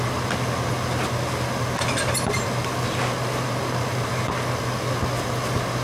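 A basketball knocking off a portable hoop's backboard and rim and bouncing: one knock about half a second in, a loud cluster of knocks and metallic clinks about two seconds in, and another single knock about four and a half seconds in. A steady low hum runs underneath.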